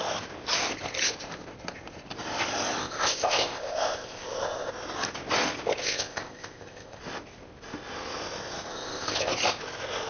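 Knife blade scoring the paper backing of 5/8-inch sheetrock in a series of short scratchy strokes, the lines scored twice so the gypsum will snap cleanly. A longer stroke comes near the end.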